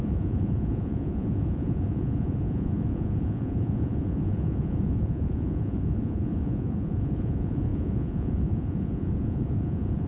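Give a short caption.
Boeing 787-8 landing, heard from a window seat in the cabin: a steady rumble with a thin whine.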